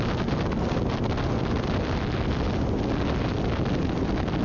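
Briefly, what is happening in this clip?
Wind rushing over the microphone at riding speed, with a Kawasaki Ninja ZX-10R's inline-four engine running underneath.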